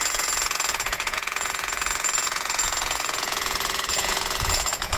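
Jackhammer breaking up concrete, a fast, continuous hammering that eases off near the end as a low rumble comes in.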